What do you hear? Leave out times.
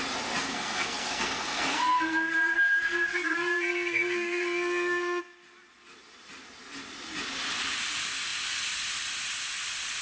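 Steam locomotive 6233 Duchess of Sutherland standing with steam hissing.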